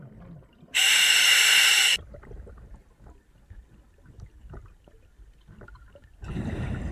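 A scuba diver breathing through the regulator of a full face mask. A loud hiss of inhalation starts about half a second in and lasts about a second. Near the end comes a low rumble of exhaled bubbles.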